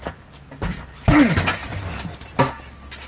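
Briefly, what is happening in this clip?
Kicks landing on a hanging heavy punching bag.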